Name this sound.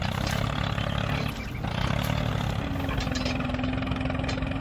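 tractor engine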